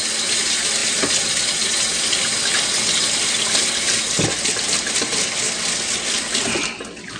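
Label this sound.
faucet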